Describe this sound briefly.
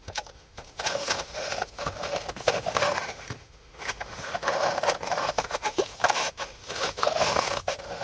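Knife blade scraping and chipping at ice and slush on the edge of an ice-fishing hole, cutting it wider to bring a large fish through. It comes in several bouts of rough scraping and crunching, full of sharp clicks.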